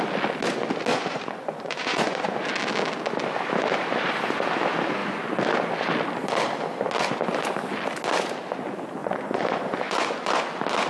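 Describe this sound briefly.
New Year's fireworks bursting in a steady barrage of many bangs, some loud and close, others fainter, over continuous crackling.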